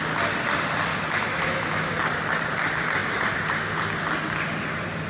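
Spectators applauding, a dense patter of claps that thins out and fades near the end.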